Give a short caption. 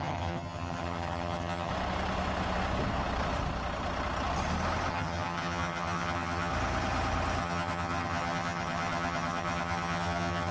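Moxy MT30S haul truck's Scania six-cylinder turbo diesel engine running steadily.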